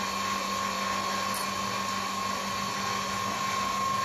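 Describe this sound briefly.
Steady machine hum and hiss with a constant high whine.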